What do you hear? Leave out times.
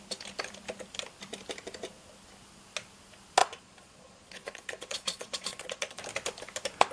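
Computer keyboard keys being typed in irregular bursts of clicks.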